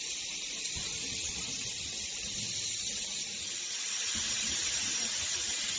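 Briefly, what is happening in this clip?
Bag-on-valve aerosol can filling and crimping line running: a steady hiss over uneven low mechanical noise.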